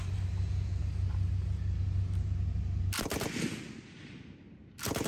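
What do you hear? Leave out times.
Johnson light machine gun in .30-06 firing full auto from the open bolt.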